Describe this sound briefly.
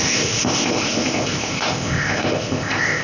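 Watery curry gravy sizzling in a black kadai while a metal spatula stirs it, scraping and knocking against the pan a few times. The hiss of the sizzle fades gradually.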